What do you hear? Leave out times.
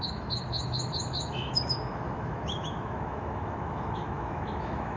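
A small songbird singing.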